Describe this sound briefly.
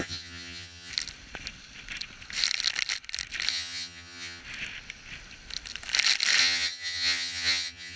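Storm wind and rain lashing a handheld action camera: a steady crackling hiss.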